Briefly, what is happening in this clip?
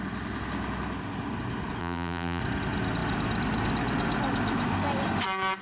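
A 1984 Mack R-series truck's diesel engine running as the truck drives up and past, growing steadily louder.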